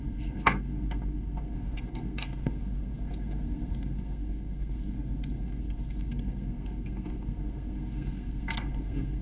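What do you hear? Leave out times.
A small Torx T5 screwdriver is backing screws out of a laptop's bottom panel. It makes scattered light clicks and ticks of the driver and the tiny screws, over a steady low hum.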